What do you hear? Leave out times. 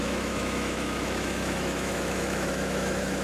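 Small gas engine of a 2-inch portable water pump running steadily at constant speed, with water washing down a sluice box.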